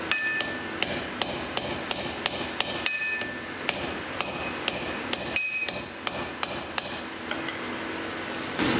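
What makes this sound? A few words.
hammer on anvil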